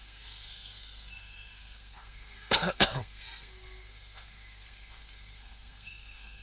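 A person coughing twice in quick succession, two short loud bursts about two and a half seconds in, over faint steady background hiss.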